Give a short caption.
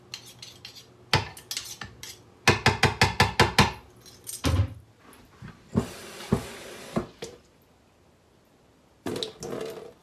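Metal knife clinking and scraping against a glass blender bowl as tahini is scooped in and knocked off the blade.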